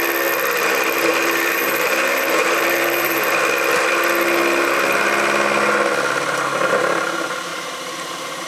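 Benchtop mini mill running, its end mill cutting a metal T-nut clamped in the vise. It makes a steady motor whine over the noise of the cut, and the sound drops somewhat about seven seconds in.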